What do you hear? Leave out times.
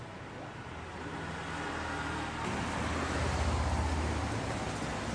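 Motor vehicle engines in street traffic.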